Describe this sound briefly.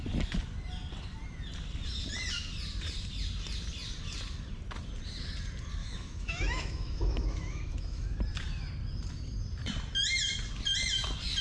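Many birds chirping and calling at once, in dense bursts of quick whistled and squawking notes with quieter stretches between.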